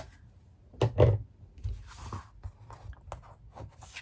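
Cardstock and a foam stamping mat being handled on a craft desk: a few light taps and a brief papery rustle and scrape as a stamped cardstock panel is lifted off the mat.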